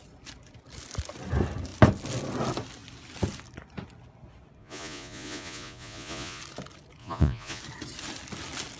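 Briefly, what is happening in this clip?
Packaging rustling and crinkling as a boxed desktop computer is lifted out and unwrapped, with a few knocks.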